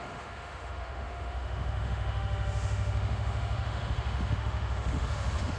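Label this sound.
freight train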